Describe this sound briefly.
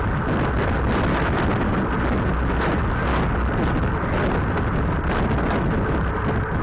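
Wind buffeting the microphone of an action camera on a road bicycle moving at race speed: a loud, steady rumble.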